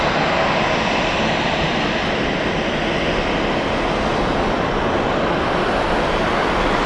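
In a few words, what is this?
jet engine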